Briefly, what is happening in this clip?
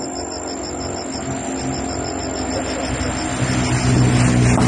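A rapid, even trill of high insect chirps in a quiet outdoor background.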